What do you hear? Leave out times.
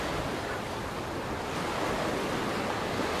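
Ocean waves breaking and washing up the beach.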